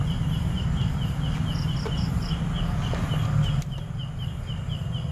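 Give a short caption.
Crickets chirping.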